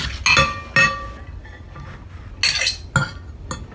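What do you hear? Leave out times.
Metal forks clinking and scraping against plates while noodles are lifted and served.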